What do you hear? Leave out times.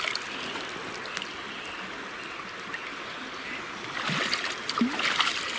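A river flowing steadily in the background, with two spells of rustling and knocking.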